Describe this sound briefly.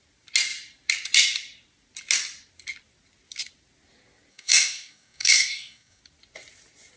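Milwaukee Fastback folding utility knife being flipped and snapped shut over and over: about a dozen irregular sharp metal clicks, several of them much louder than the rest. The blade strikes but does not latch, bouncing back open.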